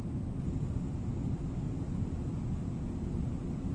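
Steady low rush of a fast river running over rapids, with no separate events.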